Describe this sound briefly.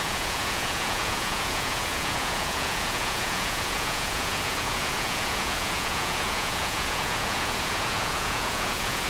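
English Electric Lightning's Rolls-Royce Avon turbojet running at high power during a ground run, a loud, steady rushing noise that holds level with no rise or fall.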